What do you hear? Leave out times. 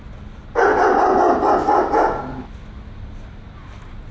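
Dog barking in quick volleys.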